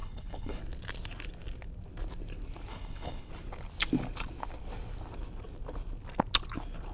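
Biting into and chewing a crisp romaine lettuce wrap, with crunches scattered through it: a cluster about a second in and single sharper crunches around three and a half and six and a half seconds in.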